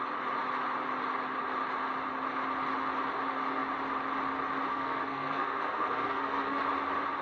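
Steady drone of a Jeep driving at speed on paved track: tyre and wind noise with a steady hum, holding an even pitch throughout.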